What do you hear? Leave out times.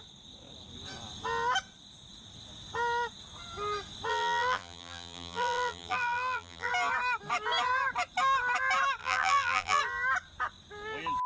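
Canada geese honking, one call after another.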